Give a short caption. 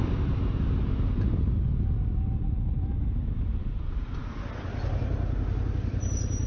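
A motorcycle being ridden, heard from a helmet camera.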